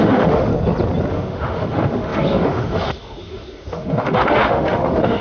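Wind buffeting the microphone, mixed with indistinct shouting from players and spectators around the pitch; it eases briefly about two and a half seconds in.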